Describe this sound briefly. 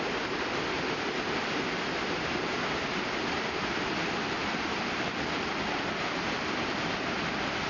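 Waterfall in heavy monsoon flow.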